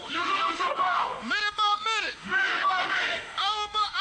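Loud chanting voices with no words, a series of drawn-out shouted calls, several of them sliding in pitch.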